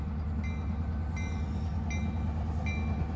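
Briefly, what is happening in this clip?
Norfolk Southern diesel freight locomotive approaching and passing, its engine a steady low rumble that grows louder as it nears.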